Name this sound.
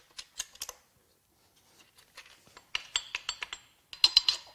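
impact wrench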